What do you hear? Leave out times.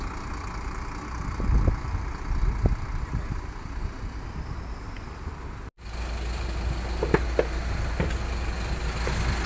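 Intercity coach engines.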